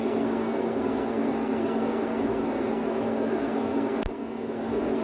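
A steady electrical hum with a low tone over an even hiss, broken by a single click a little over three and a half seconds in, after which it is slightly quieter.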